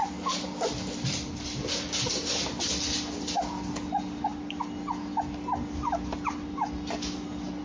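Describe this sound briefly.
A two-week-old puppy whimpering in a string of short, high, falling squeaks, with its paws scrabbling and rustling on foam. The owner takes the crying for hunger, the puppy looking for its mother to nurse.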